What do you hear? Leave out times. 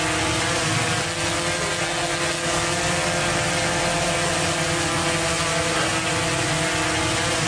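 DJI Inspire 1 Pro quadcopter hovering: its four motors and propellers give a steady, loud buzzing hum of several pitches over a rushing hiss, with the pitch wavering slightly as it holds position.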